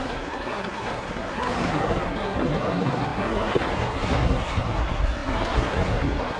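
Sea waves washing and splashing against concrete breakwater blocks, with gusty wind rumbling on the microphone.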